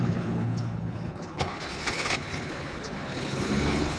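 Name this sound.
car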